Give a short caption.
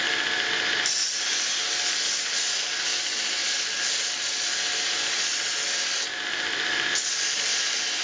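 A few short crackling bursts of MIG welding tacks.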